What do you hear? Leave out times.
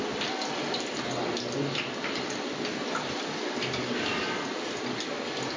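Gram-flour batter fritters deep-frying in hot oil in a karahi: a steady sizzle dotted with many small crackles and pops.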